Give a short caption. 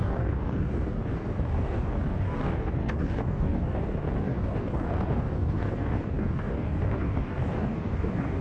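Wind buffeting the microphone over the steady road and tyre noise of a car driving at speed.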